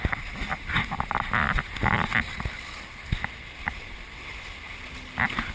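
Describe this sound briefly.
A small racing trimaran under sail: a steady rush of water and wind on the deck-mounted camera's microphone.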